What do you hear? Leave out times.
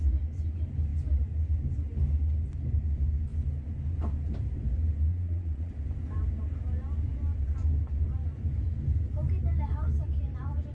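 Bernina Express, a metre-gauge electric passenger train, running with a steady low rumble, heard from inside a carriage.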